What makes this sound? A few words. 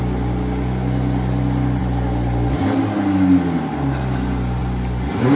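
car engine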